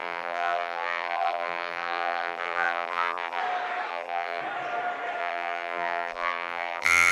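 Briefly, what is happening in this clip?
Crowd chatter in a gym.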